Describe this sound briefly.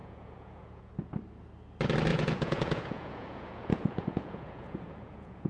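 Machine-gun fire in three long bursts, with a rumbling echo and scattered single shots between them.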